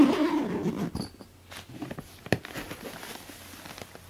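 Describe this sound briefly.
A cat gives a long wavering meow. After it comes the handling of a padded instrument gig bag being opened.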